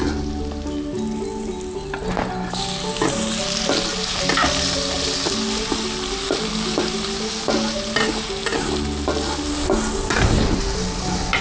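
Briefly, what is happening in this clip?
Sliced shallots, garlic, chillies and tomatoes frying in oil in a steel wok, sizzling, while a metal spatula repeatedly scrapes and knocks against the wok as they are stirred.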